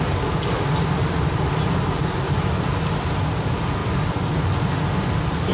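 A cricket chirping in evenly spaced short, high chirps over a steady low rumble.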